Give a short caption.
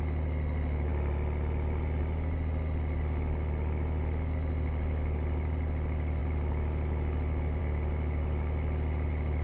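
John Deere 7810's 8.1-litre six-cylinder common-rail PowerTech diesel running, heard close to its upright exhaust stack.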